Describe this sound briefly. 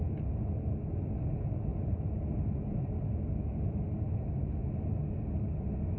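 Boeing 747-400's jet engines at takeoff thrust, heard inside the cabin behind the wing: a steady, deep roar through the takeoff roll and lift-off.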